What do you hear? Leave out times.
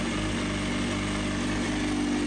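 Kawasaki ZX-6R's inline-four engine idling steadily.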